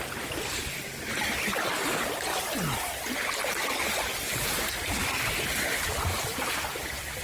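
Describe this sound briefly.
Shallow seawater lapping and sloshing close to the microphone, in irregular surges and small splashes.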